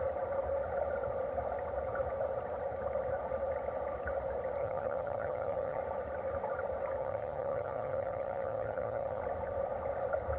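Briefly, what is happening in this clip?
Steady rush of flowing stream water heard underwater: a dull, even noise with a low rumble.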